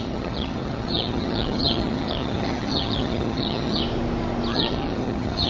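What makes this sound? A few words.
bird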